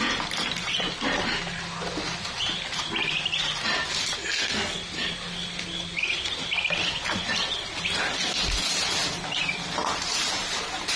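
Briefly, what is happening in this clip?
Three-day-old ducklings peeping with many short, high calls.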